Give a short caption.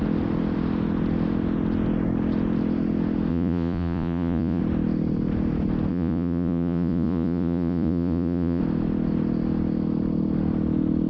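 Yamaha WR250R dirt bike's single-cylinder four-stroke engine running at a steady cruising speed, with wind rumbling on the camera microphone.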